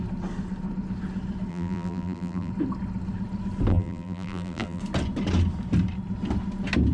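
Honda outboard motor running steadily at idle, a low hum with a thin steady tone above it. Scattered sharp knocks of rod, reel and landing net being handled on the boat, the loudest about three and a half seconds in and again near the end.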